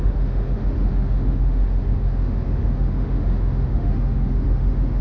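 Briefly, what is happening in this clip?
A river cruise boat's engine running steadily: a low, even hum with no change in pace.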